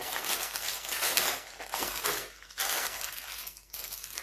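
Plastic packaging crinkling and rustling in several short bursts as small accessories are unpacked and handled.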